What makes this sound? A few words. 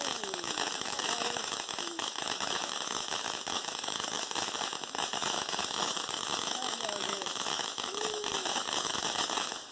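firework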